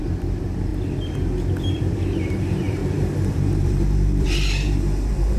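A pet parakeet gives one short, harsh squawk about three-quarters of the way through, after a few faint chirps, over a steady low rumble that is the loudest sound throughout.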